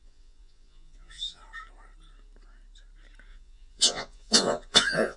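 A person's voice making sounds that form no words: faint whispering about one and a half seconds in, then a run of short, loud vocal bursts over the last two seconds.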